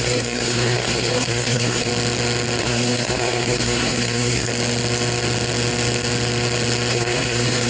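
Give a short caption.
High-voltage electric arc from a metal probe burning into a pumpkin.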